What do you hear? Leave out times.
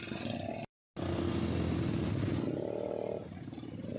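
Rental ATV (quad bike) engines running and revving on a dirt track, surging louder and easing off several times, with two brief dropouts.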